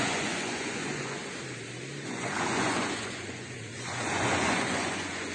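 Small sea waves breaking and washing in the shallows, the surf swelling and ebbing every couple of seconds.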